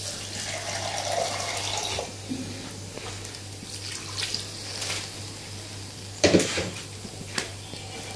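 Water poured from a plastic cup into a wok of simmering pork and shallots, with faint splashing and dripping. A single sharp knock about two-thirds of the way in.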